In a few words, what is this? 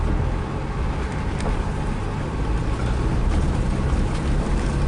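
car engine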